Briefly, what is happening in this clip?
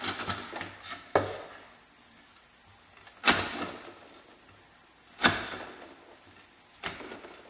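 Swamp Rat Rodent Solution knife chopping through quarter-inch sisal rope on a wooden board, over and over.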